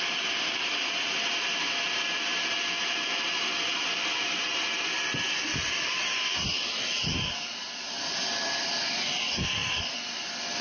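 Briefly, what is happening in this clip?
Dyson cordless stick vacuum running with its crevice nozzle along skirting boards and carpet edges: a steady high whine and rush of suction.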